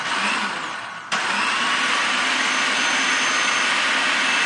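Braun EasyPrep 8-cup food processor's motor running with an empty bowl: it switches on suddenly, eases off slightly, then surges back up about a second in and runs steadily with a high whine over the motor noise.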